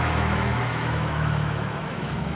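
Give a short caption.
A motor vehicle running: a steady low engine drone over road noise.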